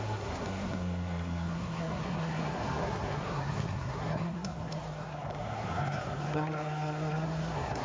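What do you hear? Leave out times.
Caterham Seven race car's four-cylinder engine at high revs, heard from the open cockpit.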